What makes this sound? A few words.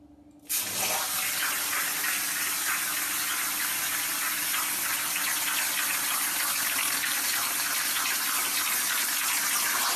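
plasma cutter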